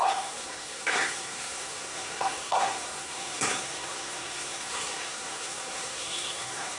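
Curry spice paste sizzling in hot oil in a steel pan, with a metal spatula scraping and knocking against the pan about five times in the first half.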